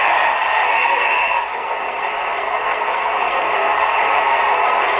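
Sound decoder of a Roco H0 class 628 diesel railcar model playing its diesel engine sound through the model's small loudspeaker, a steady, rattly engine hum. About one and a half seconds in, a hissing upper layer cuts off and the sound drops a little quieter.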